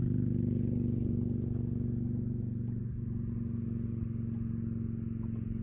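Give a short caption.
Bass boat's outboard motor running at a steady speed.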